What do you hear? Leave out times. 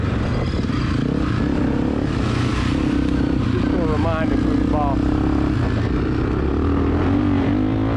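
Honda CRF250F four-stroke single-cylinder dirt bike engine running under load, its revs rising and falling as it is ridden around a dirt track, with wind on the helmet microphone.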